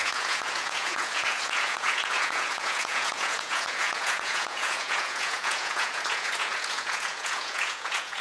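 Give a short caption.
Audience applauding.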